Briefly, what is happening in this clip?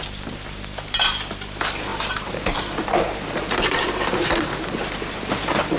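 Household clatter: scattered knocks and clinks of crockery and a spoon against a bowl as a meal is set on a table, mixed with footsteps. A few sharper knocks stand out among the lighter clicks.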